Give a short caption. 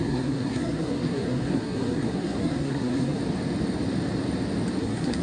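Steady airliner cabin noise in flight: an even, unbroken low rumble of engines and airflow heard from inside the cabin.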